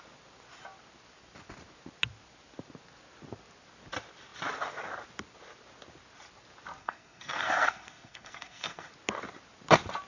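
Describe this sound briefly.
A short-handled shovel digging into snow in irregular scoops, crunching and scraping, with the blade scraping over sticks and frozen ground beneath.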